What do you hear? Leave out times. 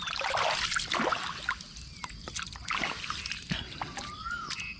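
Stream water splashing, sloshing and dripping as hands work in the shallows, pulling small fish out of a gill net.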